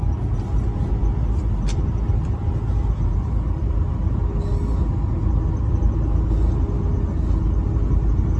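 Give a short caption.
Semi-truck cruising at highway speed, heard from inside the cab: a steady low rumble of engine drone and road noise.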